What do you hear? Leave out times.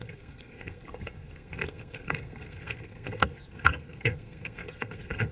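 A brood of five-day-old chicks peeping continually in short high cheeps, with a few sharp taps close to the microphone.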